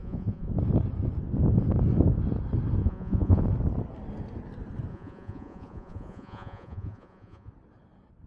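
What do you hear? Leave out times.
Gusty wind buffeting the camera microphone as a low, uneven rumble.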